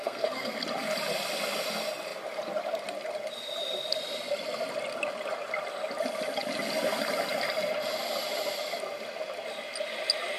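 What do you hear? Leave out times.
Scuba diver breathing through a regulator underwater.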